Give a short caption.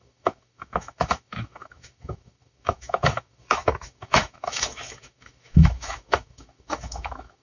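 Plastic handle cover of a HOLT HT-IR steam iron being worked off its snap latches by hand: scattered clicks, creaks and scraping, with a few sharp snaps and a knock as the latches give.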